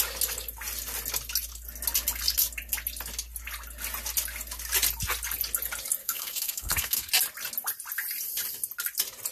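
Scattered small metallic clicks of a stainless worm-drive hose clamp being wrapped around a PVC sump pump discharge pipe and started on its screw, with water dripping into the sump crock. A steady low hum runs underneath and stops about six seconds in.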